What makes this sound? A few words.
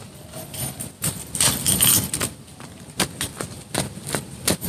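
footsteps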